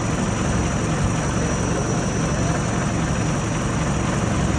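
Engine of a large truck idling steadily.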